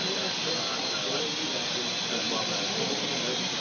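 Small indoor quadrotor's electric motors and propellers running, a steady hiss with a thin high whine, as it flies under hand-gesture control.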